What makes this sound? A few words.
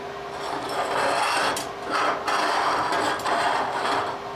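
welding arc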